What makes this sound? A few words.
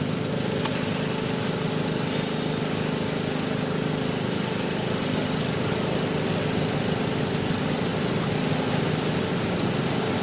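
engine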